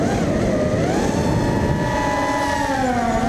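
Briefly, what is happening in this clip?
FPV racing drone's brushless motors and propellers whining, the pitch swinging with the throttle.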